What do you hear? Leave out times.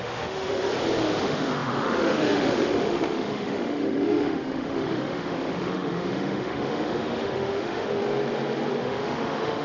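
Several dirt-track street stock cars running laps at moderate, even speed before the green flag.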